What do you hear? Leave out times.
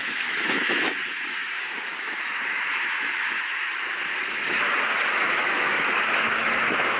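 Wind buffeting an outdoor camera microphone in short gusts.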